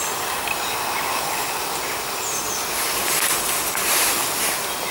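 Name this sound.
bird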